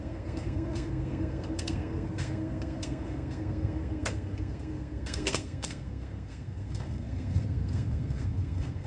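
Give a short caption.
Irregular metal clicks and clinks of a hand tool working the bolts of a Yamaha Aerox scooter's rear disc brake caliper, over a steady low background hum.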